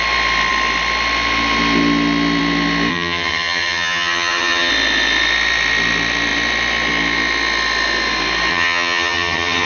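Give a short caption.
Electric car-paint machine polisher running at high speed with a steady high-pitched whine as its pad works polish into a painted panel to cut and refine defects.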